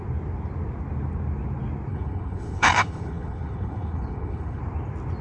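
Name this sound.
macaw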